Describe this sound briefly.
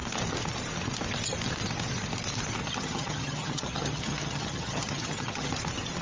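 Steady rain hiss mixed with a fireplace fire crackling, with frequent small pops and snaps.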